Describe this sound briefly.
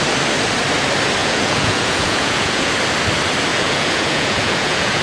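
Calandula Falls, a large waterfall, making a steady, even rush of falling water.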